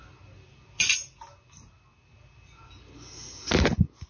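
Metal parts of a Penn Slammer III 10500 spinning reel being handled: one sharp metallic clink about a second in, then a short whirr and a quick cluster of knocks near the end.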